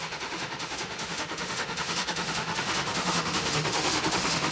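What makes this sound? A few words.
steam locomotive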